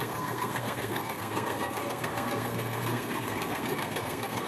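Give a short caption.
Diesel engine of a John Deere 5075E tractor with a Balkar combine harvester mounted on it, running steadily under load as it works through deep paddy-field mud.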